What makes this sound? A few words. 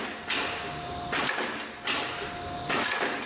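punch press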